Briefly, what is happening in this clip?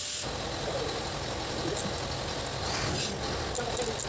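A hand ratchet and socket working on the aluminium cylinder head's bolts.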